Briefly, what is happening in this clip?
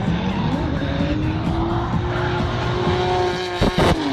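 Drift cars' engines revving up and down repeatedly, with tyres squealing and skidding as the cars slide through the corner.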